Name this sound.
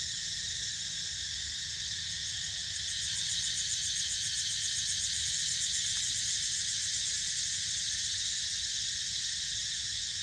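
insects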